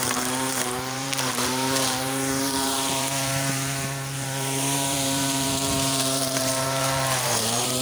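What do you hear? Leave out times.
Battery-powered string trimmer's electric motor whining as its spinning head cuts grass.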